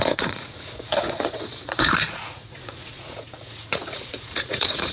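Blue plastic Mini Brands capsule ball being twisted and pulled open by hand: scattered plastic clicks and crinkles, with two sharp clicks about two seconds in as the halves come apart.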